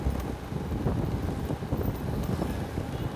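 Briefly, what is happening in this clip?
Wind rushing over the microphone and road noise while riding along a city street in traffic.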